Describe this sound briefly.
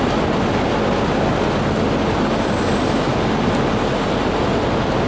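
Steady rushing ambient noise of an open-air railway station, even throughout with no distinct events.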